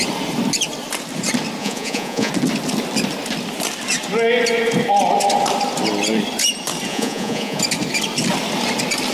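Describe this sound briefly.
Badminton rally: rackets striking the shuttlecock as a string of sharp cracks, with players' shoes squeaking on the court mat.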